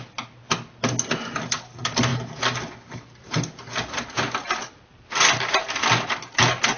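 Irregular clicks, taps and rattles of hard plastic as hands and a screwdriver work inside a 1990s Panasonic clock radio's plastic front housing, prying at its control pieces. The clicking breaks off briefly about five seconds in, then picks up again.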